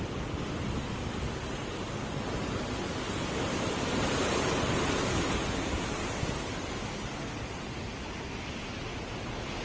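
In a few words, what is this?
wind and waves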